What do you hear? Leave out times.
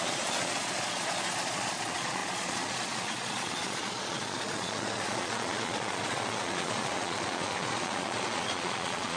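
A 4x4 NS combine harvester running steadily at close range, its engine and threshing machinery making a constant dense noise with no let-up.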